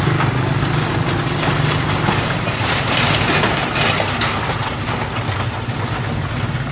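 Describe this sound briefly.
Small vehicle engines running at low speed as a Suzuki pickup truck and a motorcycle towing a kiddie-ride cart cross a railway line, a steady low hum with a few light knocks.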